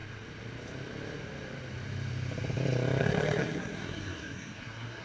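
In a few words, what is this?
motorcycle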